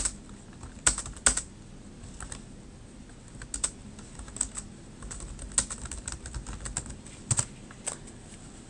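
Typing on a computer keyboard: irregular keystroke clicks, with a few sharper ones in the first couple of seconds.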